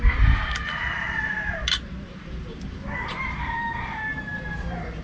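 A rooster crowing twice, each a long call that slowly falls in pitch. There are a few low handling thumps near the start and a sharp click about one and a half seconds in.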